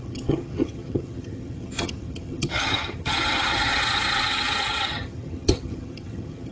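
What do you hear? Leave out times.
Electric linear actuator run from a 12 V drill battery, its motor running with a steady whine as it strokes the pneumatic cylinder that swings the exhaust cutout's butterfly valve.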